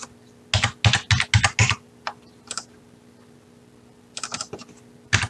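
Computer keyboard being typed in short runs: a quick burst of about half a dozen keystrokes about half a second in, then quiet, and another run of keystrokes near the end, as new dimension values are entered.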